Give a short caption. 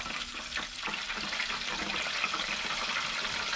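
Soft-shell blue crab deep-frying in hot oil.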